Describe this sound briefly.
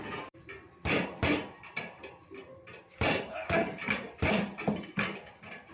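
Boxing-glove punches striking a homemade cobra bag, a reflex ball on a coil spring atop a steel pole, with a metallic clatter from the spring and pole. The hits come irregularly, singly and in quick pairs, with short pauses between flurries.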